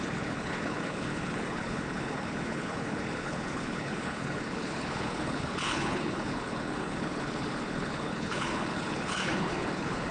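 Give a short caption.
A Ford F450's 6.4L Power Stroke diesel idles steadily while running the bucket truck's hydraulic boom.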